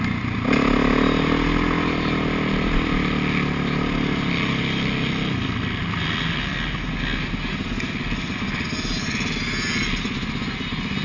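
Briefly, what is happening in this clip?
Kawasaki KX450F four-stroke single-cylinder motocross engine running at low revs as the bike is ridden slowly, heard from a helmet camera. The engine note is steady.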